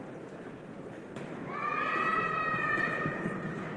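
Murmur of spectators in a hall, then a high-pitched voice calling out in one long, held cry lasting about two seconds, starting a little before the middle.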